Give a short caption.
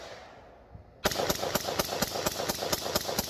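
AR-15-pattern rifle firing rapid strings of shots: seven short strings.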